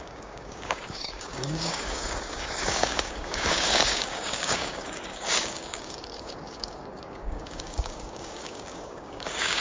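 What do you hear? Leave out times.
Footsteps crunching through dry leaf litter and dead pine branches, with brush rustling against the walker, in an uneven rhythm.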